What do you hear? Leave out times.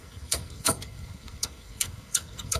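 Hammer tapping a steel punch held on a carburetor mixture-screw cap.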